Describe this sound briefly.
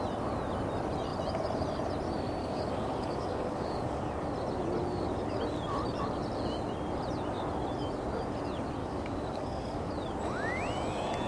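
Many small birds chirping and twittering over a steady outdoor background hiss.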